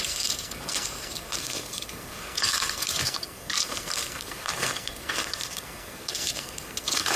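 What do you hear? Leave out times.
Campfire being tended: irregular scraping, rustling and clicking of split wood and embers being shifted.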